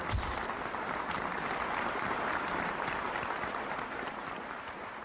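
A banquet audience applauding, a dense clapping that gradually fades away toward the end, with a single knock about half a second in.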